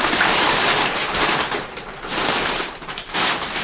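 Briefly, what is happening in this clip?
Irregular knocks and clatter.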